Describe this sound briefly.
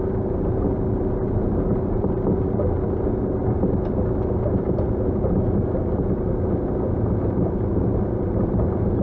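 Trendak Xenon 2 RST gyroplane's engine heard inside the cabin.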